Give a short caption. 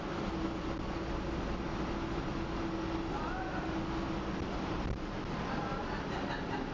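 Interior ride noise of a 2011 Gillig Advantage transit bus under way: steady engine and road noise, with a drivetrain tone that rises and falls in pitch as the bus changes speed.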